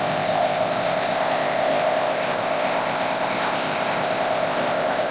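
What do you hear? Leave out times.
SŽ class 642 diesel shunting locomotive hauling a freight train, its engine running with a steady high whine over a lower drone, growing louder as it approaches and passes close by.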